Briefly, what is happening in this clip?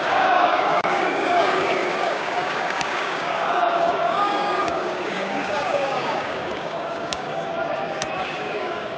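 Arena crowd noise: indistinct overlapping shouts and chatter from spectators around the cage, with a few faint sharp clicks.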